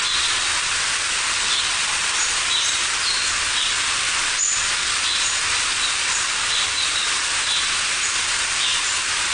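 Steady outdoor hiss with short, faint high chirps of small birds scattered throughout, and one sharp click about halfway through.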